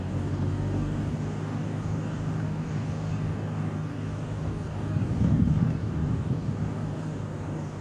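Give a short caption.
Car engine running at steady, unchanging revs, heard from inside the cabin.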